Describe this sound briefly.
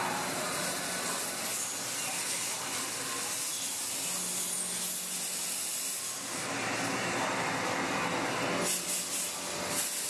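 A loud, steady hiss.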